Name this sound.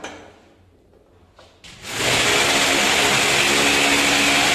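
angle grinder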